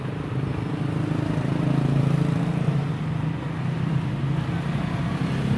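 A steady low mechanical hum with no clear starts or stops.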